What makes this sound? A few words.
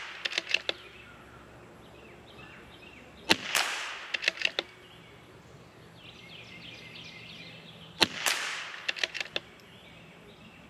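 rifle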